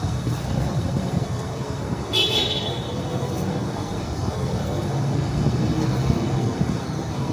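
Low, steady road-traffic rumble, with one short, high toot about two seconds in.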